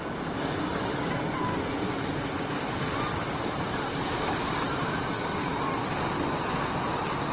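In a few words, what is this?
ocean waves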